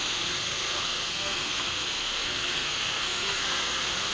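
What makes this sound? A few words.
drone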